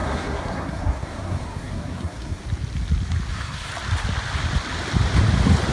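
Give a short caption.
Shore-break waves washing up a pebble-and-cobble beach and the backwash draining back over the rocks.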